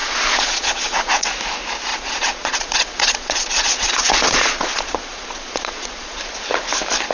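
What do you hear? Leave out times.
Sheets of paper rustling and crinkling under a cat's paws as it steps and shifts on them, with scattered sharp crackles and clicks.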